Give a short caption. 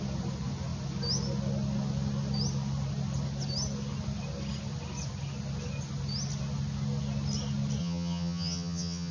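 Insects chirring steadily at a high pitch with a fine fast pulse, like crickets.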